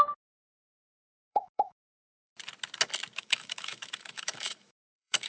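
Computer keyboard typing: a rapid run of key clicks lasting about two seconds, followed by a single click near the end. Before it come a short tone and two quick blips.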